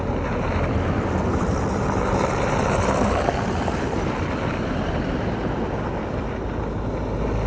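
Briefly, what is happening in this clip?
Road traffic on a snow-covered road: cars and trucks driving past with engine and tyre noise, in several short cuts.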